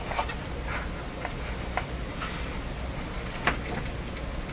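Scattered light clicks and taps at uneven spacing, from handling the radio chassis and its power cord, over a low steady hum.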